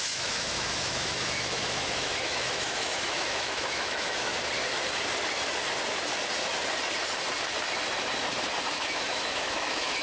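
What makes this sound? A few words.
freight train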